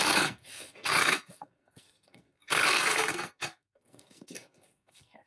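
Packing tape screeching off a handheld tape gun as a cardboard shipping box is sealed: three loud pulls, the last one the longest, with smaller rasps of tape being pressed down between them.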